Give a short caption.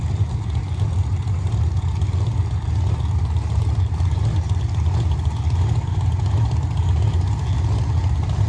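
Car engine idling with a steady low rumble, holding an even level with no revving.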